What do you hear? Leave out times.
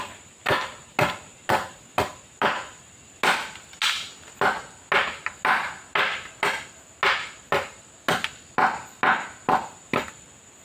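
Short bolo blade chopping the nodes off a bamboo pole, preparing it for roofing.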